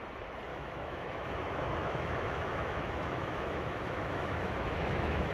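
Ocean surf washing onto a beach: a steady rushing noise with a deep rumble, swelling louder about one and a half seconds in.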